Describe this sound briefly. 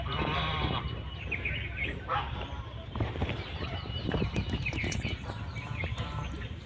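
Outdoor ambience with animal calls: several short pitched calls spread through, with a few sharp clicks in between.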